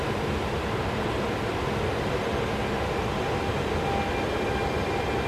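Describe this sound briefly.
Trenord Class E464 electric locomotive pulling away and drawing close, a steady loud rumble of the train on the track.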